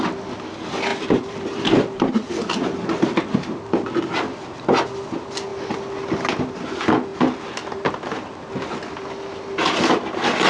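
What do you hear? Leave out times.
Cardboard packaging being handled on a wooden desk: a box lifted, turned and set down and its inner tray slid out, with many short scrapes, taps and knocks. Under it runs a steady, single-pitched hum from a loud boiler.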